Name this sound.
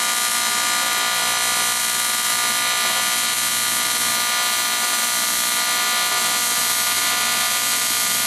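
TIG welder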